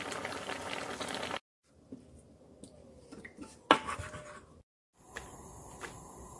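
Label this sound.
simmering sauce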